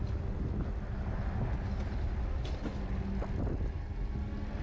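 Wind rushing over the microphone of a handlebar-mounted camera on a moving e-bike, mixed with tyre noise on pavement, with a faint steady low hum underneath.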